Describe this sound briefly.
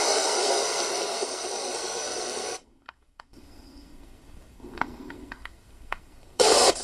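Radio static from a scanning ghost box.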